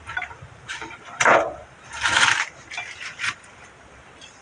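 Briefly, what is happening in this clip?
Kitchen knife cutting iceberg lettuce on a wooden cutting board: a few separate crisp strokes.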